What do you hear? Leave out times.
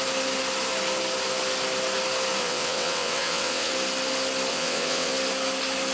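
Bark mulch blower running, a steady whine over a loud rushing noise.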